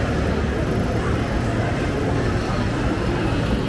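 Steady outdoor ambience: a constant low rumble with faint voices in the background.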